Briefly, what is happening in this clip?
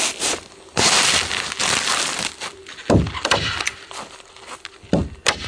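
Hand stapler snapping as it drives staples through a plastic vapour-barrier sheet into the wooden floor frame, a series of sharp, irregular clacks. Between the shots, the plastic sheet crinkles and rustles as it is pulled and smoothed.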